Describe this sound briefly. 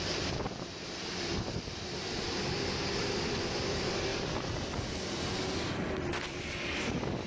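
Jet engines of a large Boeing airliner rolling along the runway, a steady loud roar with a thin high whine, mixed with the rumble of the ground vehicle it is heard from.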